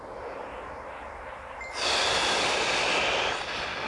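A man smoking a cigarette: a faint drawn-in breath, then the smoke blown out in one long breathy exhale starting about halfway in and lasting about a second and a half.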